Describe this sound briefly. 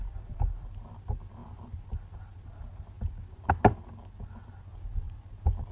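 Scattered clicks and small knocks.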